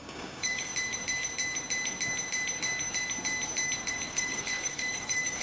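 ENV RD10 RF meter's built-in speaker sounding its alarm: a rapid series of high-pitched beeps starting about half a second in. The meter is signalling RF above its 0.5 mW/m² threshold from a cell phone nearby that is being called.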